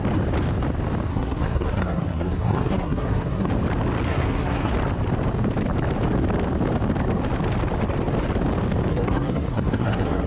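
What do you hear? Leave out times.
Steady wind rumble buffeting the action-camera microphone while riding a Can-Am Ryker Rally three-wheeler at an even cruising speed, with the machine's engine and tyre noise blended underneath.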